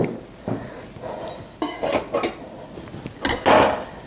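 Wire roasting rack knocking and clinking against the roaster's metal pan as a roasted turkey is lifted out on it: a few faint knocks, then one louder clatter about three and a half seconds in.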